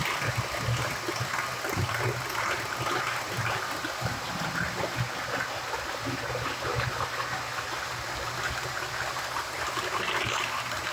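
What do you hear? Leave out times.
HO-scale model passenger coaches rolling along sectional track, a steady rolling noise full of irregular clicking from the wheels on the rails and joints. A faint steady whine sits underneath.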